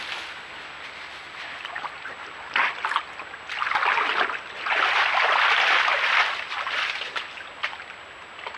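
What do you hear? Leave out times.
A black bear moving through a creek and its bank vegetation.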